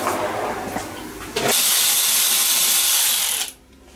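Cordless impact driver running for about two seconds, spinning out a bolt of a GY6 scooter engine's belt cover, then cutting off. Before it, some light clatter of tools being handled and a click.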